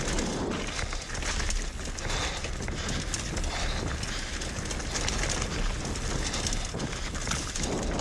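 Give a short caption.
Wind rumbling on the microphone of a camera riding on a mountain bike as it descends a rough dirt trail, with the bike rattling and clattering over rocks and roots in many quick knocks.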